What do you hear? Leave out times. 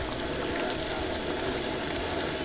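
Hot oil sizzling and bubbling steadily in a large wok as battered prawn fritters deep-fry.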